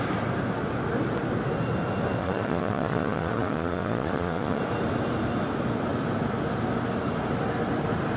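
Boeing 737 MAX 8's CFM LEAP-1B turbofans running at taxi power, a steady jet rumble muffled by the terminal window glass.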